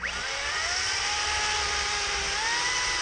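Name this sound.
chainsaw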